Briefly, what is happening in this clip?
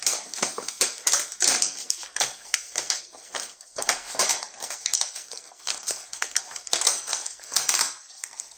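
Clear plastic blister packaging crinkling and crackling as it is peeled off a plastic toy case and pulled away, a dense, irregular run of crisp crackles.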